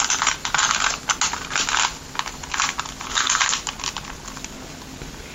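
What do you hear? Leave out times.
Rubik's cube being turned by hand: faint, quick runs of plastic clicks and clacks as its layers are twisted.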